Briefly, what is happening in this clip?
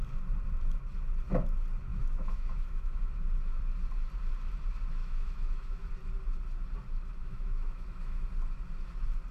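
2016 Subaru XV driving along a muddy dirt track, heard from a camera on its bonnet: a loud, steady low rumble of the running car and its tyres.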